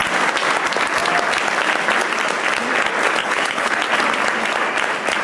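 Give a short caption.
Audience applause: many hands clapping steadily right after a live saxophone and bass performance ends.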